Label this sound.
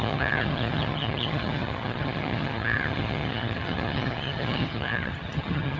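bird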